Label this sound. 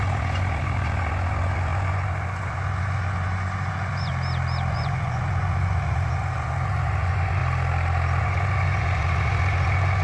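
tractor engine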